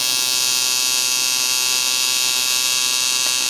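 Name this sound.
TIG welding arc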